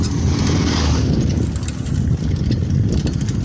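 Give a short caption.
Wind buffeting the microphone and a bicycle rattling over a paved road as it is ridden.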